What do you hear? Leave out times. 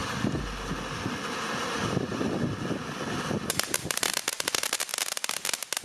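Ground firework fountain hissing steadily as it sprays sparks.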